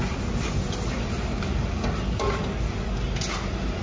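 Food-stall kitchen clatter over a steady low background rumble, with two sharp clinks of metal kitchenware, one about halfway through and another a second later.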